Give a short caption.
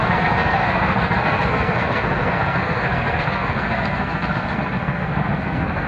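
Britannia class 4-6-2 steam locomotive and train running past.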